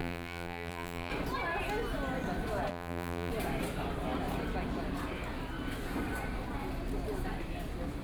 Taipei Main Station, Taiwan - soundwalk
walking out of the MRT station platform, Then to the railway counter
Binaural recordings, ( Proposal to turn up the volume )
Sony PCM D50+ Soundman OKM II
Zhongzheng District, Breeze Taipie Station, 台北車站(東三), 24 July, 15:24